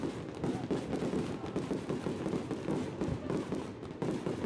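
Aerial fireworks display: a dense barrage of shell bursts, many bangs a second overlapping into a continuous volley without pause.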